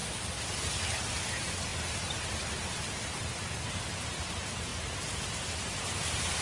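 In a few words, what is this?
wind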